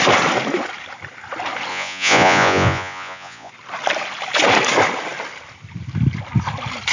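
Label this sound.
water splash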